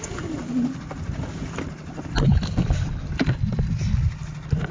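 Boat engine running with a steady low hum, with several sharp knocks over it, the loudest about two and a half seconds in and another about a second later.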